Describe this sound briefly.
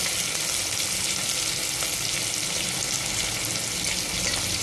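Sliced onions sizzling steadily in hot oil in an aluminium pot.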